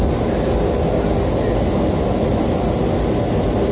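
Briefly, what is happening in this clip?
Cabin noise of a Boeing 737-300 taxiing, heard from a seat over the wing: its CFM56-3 jet engines running at low thrust as a steady, even rumble, with no spool-up.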